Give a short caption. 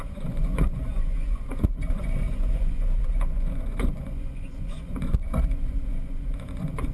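Sportfishing boat under way: a steady low rumble of engine and hull through the water, with scattered knocks on the deck.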